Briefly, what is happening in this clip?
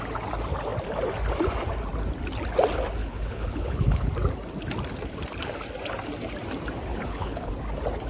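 Steady wash of sea water at a seawall with wind on the microphone.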